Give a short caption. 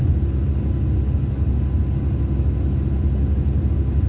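Mercedes-Benz coach heard from inside the passenger cabin: a steady low rumble of engine and road noise.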